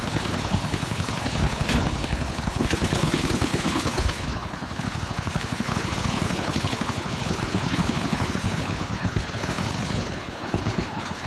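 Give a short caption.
Many machine guns firing at once.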